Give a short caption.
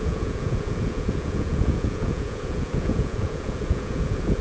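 Steady wind buffeting on the microphone over the running of a Honda Gold Wing 1800 motorcycle's flat-six engine and tyres cruising at highway speed.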